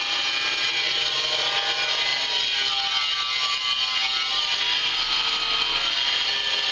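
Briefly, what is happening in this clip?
Handheld angle grinder cutting a tile: a steady, harsh grinding that holds at an even level throughout.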